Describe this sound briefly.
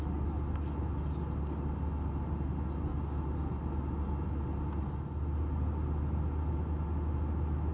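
Steady cabin noise of an Airbus A321 airliner in flight.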